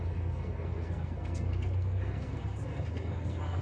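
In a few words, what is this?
bus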